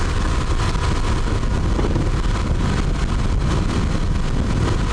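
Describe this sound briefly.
Motor aboard a small outrigger fishing boat running steadily, a loud, even drone with a thin constant hum above it.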